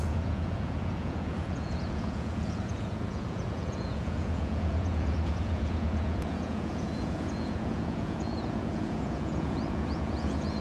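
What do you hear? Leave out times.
Low, steady engine drone of a passing coast guard patrol ship under way at speed, over a rushing haze.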